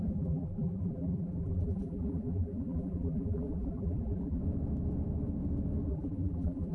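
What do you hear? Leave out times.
Rail replacement coach travelling at road speed, heard from inside the cabin: a steady low engine and road rumble with a faint steady hum.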